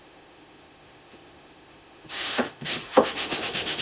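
Hand rubbing an adhesive silkscreen transfer flat onto a wooden sign board, starting about two seconds in as quick, even back-and-forth strokes, to press the transfer down.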